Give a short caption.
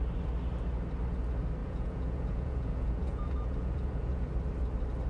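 A one-ton truck driving at highway speed, heard from the cab: a steady engine drone with continuous tyre and road rumble.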